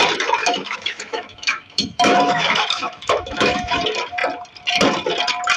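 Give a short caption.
Steel ladle stirring ice cubes through milk in a steel bowl: ice and ladle clink and rattle against the bowl's sides in three spells with short pauses, and the bowl rings.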